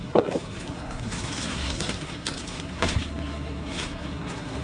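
Hands handling leafy garden plants: rustling leaves and a couple of light snaps, about half a second in and again about three seconds in, over a faint steady low hum.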